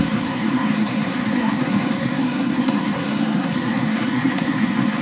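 Batter-coated potato chops deep-frying in hot oil in an iron kadai: a steady sizzle with a steady low hum underneath, and a few light ticks.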